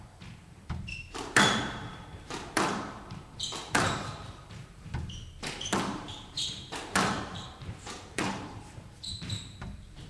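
Squash rally: the ball cracks off rackets and the walls of a glass court about once a second, each hit ringing briefly in the hall, with short squeaks of players' shoes on the court floor between strikes.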